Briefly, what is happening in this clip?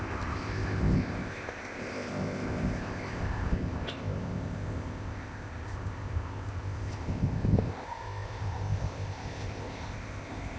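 City street ambience: steady road traffic noise, swelling a little as vehicles pass.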